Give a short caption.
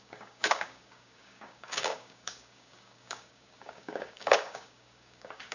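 Hands kneading and pressing a soft green slime.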